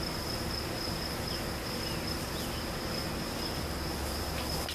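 Honey bees buzzing as they fly around their hive: a steady hum with a constant thin high-pitched whine over it. A sharp click near the end.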